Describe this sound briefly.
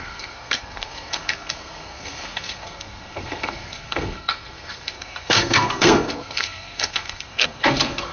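Metal roller pipes being slid into place through the wooden crossbars of a pickup truck rack, knocking and clanking against the wood. The knocks are scattered.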